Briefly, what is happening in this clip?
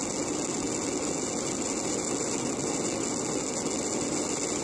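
Spit-Fire A-100 alcohol blowtorch burning with a steady hissing rush of flame, growing slightly louder as it runs.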